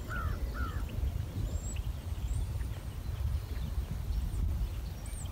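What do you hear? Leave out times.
Small wild birds chirping over a low, uneven rumble.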